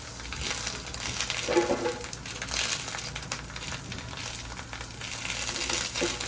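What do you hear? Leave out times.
Food sizzling on a steel teppanyaki griddle, the hiss swelling and fading, with a metal spatula and fork scraping and clinking against the steel. There are a few sharp clacks.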